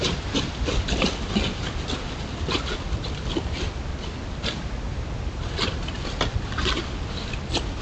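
Coyotes walking and foraging in dry fallen leaves: irregular soft crackling and rustling footsteps over a steady low hiss.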